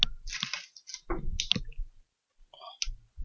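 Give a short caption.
Irregular light clicks and taps.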